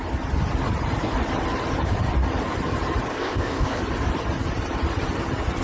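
Wind buffeting the microphone: an irregular low rumble that comes and goes in gusts.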